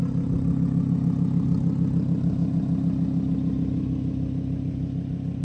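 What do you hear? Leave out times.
A 2015 Lamborghini Huracán LP610-4's V10 idling steadily through a Soul Performance aftermarket exhaust, a low even burble that grows gradually fainter.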